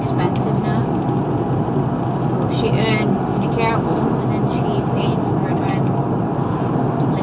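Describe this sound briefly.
Steady road and engine noise inside a moving car's cabin at cruising speed, with no change in pace.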